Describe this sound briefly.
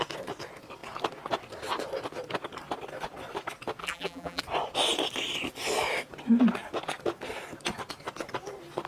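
Close-miked chewing and wet mouth sounds of someone eating lobster meat, a steady run of small clicks, with a few louder bursts of the gloved hands handling the lobster shell along the way.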